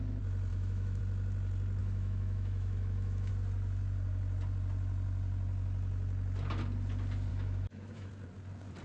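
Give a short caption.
Cat 307SSR mini excavator's diesel engine running steadily.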